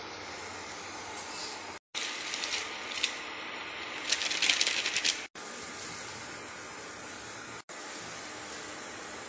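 Steady hum of an induction cooktop's cooling fan, with a run of light clicks and rattles from about two to five seconds in.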